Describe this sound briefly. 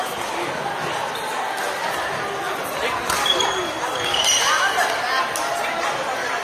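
Badminton being played on hardwood gym courts: many short, high sneaker squeaks, sharp racket strikes on shuttlecocks, and players' voices, all echoing in a big hall.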